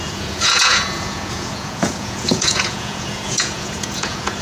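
A printed circuit board and its parts being handled on a workbench: a short scrape about half a second in, then a few light clicks and taps. A faint steady low hum runs underneath.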